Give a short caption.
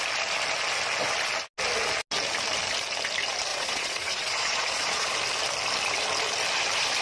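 Marinated bone-in chicken pieces deep-frying in hot oil: a loud, steady sizzle.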